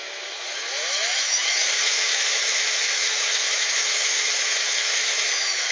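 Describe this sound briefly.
Black & Decker 20V Max lithium cordless drill (model BDCDMT120) spinning its bit freely in the air. The trigger is squeezed and released in five runs, each winding up to a steady high motor whine and winding down again in the short gaps.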